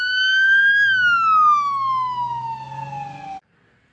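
Police car siren wailing: the pitch climbs until about a second in, then falls slowly and cuts off suddenly about three and a half seconds in. A low hum runs beneath the siren in its later part.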